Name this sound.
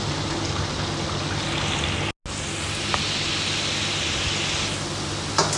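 frying oil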